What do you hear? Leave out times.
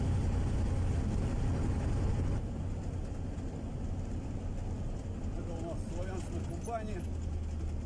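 Steady engine and tyre noise inside the cabin of a car driving on a highway.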